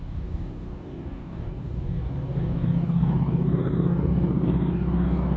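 Schweizer Ag Cat B biplane's Pratt & Whitney R-1340 nine-cylinder radial engine and propeller running in flight, a steady drone that grows louder about one and a half seconds in and then holds.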